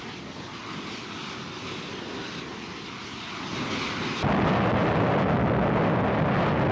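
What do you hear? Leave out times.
Steady roar of a burning propane leak at an LPG tank.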